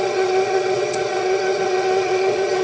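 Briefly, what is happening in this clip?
Electric mixer running steadily as it beats pound cake batter, a constant motor whine.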